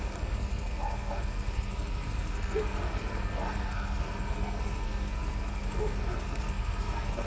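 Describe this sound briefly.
Dense ambient drone.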